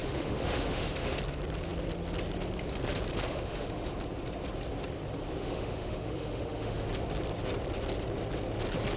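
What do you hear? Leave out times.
Four-wheel-drive vehicle crawling along a rough, rocky dirt trail: the engine runs steadily under tyre and suspension noise, with several sharp knocks and rattles as it goes over bumps.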